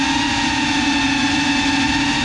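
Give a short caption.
FPV quadcopter's brushless motors and propellers whining at a nearly steady pitch that wavers slightly, with a rushing noise of air and props, as picked up by the drone's onboard camera.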